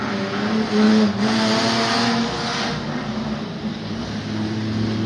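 Several old saloon race cars' engines running on a short oval track, their revs rising and falling as they pass, loudest about a second in.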